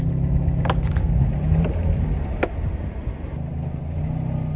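Car engine running slowly at low speed, a steady low hum, with a few sharp clicks about a second in and again near the middle.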